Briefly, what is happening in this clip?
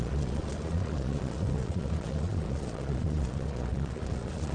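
Wind noise on the microphone and tyre rumble from a faired recumbent bicycle (velomobile) rolling steadily at about 35 km/h on rough asphalt, a steady low rumble throughout.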